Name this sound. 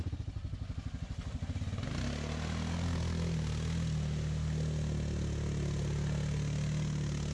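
ATV engine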